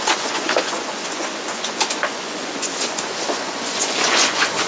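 Dark grapes being crushed by bare hands in a plastic basin: faint, irregular wet crackling and squishing as the berries burst.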